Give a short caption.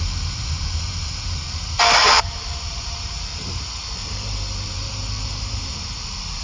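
Car driving, with a steady low engine and road rumble heard inside the cabin under a faint hiss.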